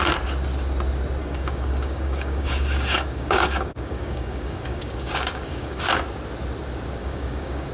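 A plastic oil-drain basin being set down and knocked into place on a tiled floor, then a hand tool clicking against a motorcycle's sump drain plug as it is put on to loosen it. A few short sharp knocks stand out, the loudest at the very start and about three and a half seconds in, over a low steady hum.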